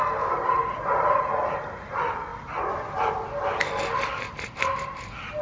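Dogs in a kennel barking, yipping and whining in repeated short calls, with a few sharp clicks about three and a half to four and a half seconds in.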